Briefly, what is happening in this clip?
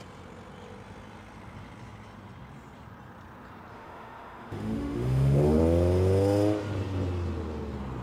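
Car engines revving and cars driving past.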